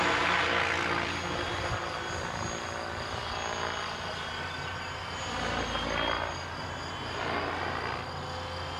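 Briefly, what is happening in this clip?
Radio-controlled model helicopter flying: a high motor whine with rotor whoosh that swells and fades as it makes passes.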